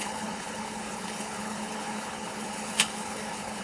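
Metal tongs clicking against the grill grate while picking up pieces of fish, with one sharp click about three seconds in, over a steady appliance hum.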